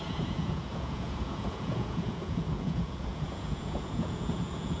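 Class 350 Desiro electric multiple unit departing and passing close by: a low, uneven rumble from its wheels and running gear.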